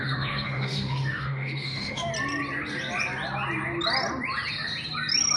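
Several caged white-rumped shamas (murai batu) singing at once in competition: a dense stream of overlapping whistles and chirps, with one long high whistle held near the end.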